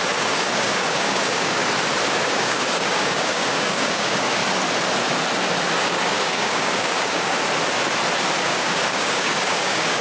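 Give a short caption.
Water of a mountain stream rushing, loud and steady, with no change from start to finish.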